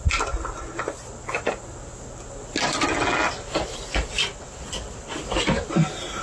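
Scattered light clicks and taps of makeup containers being picked up and rummaged through, with a short rattling clatter about three seconds in.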